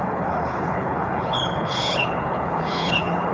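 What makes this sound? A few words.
bird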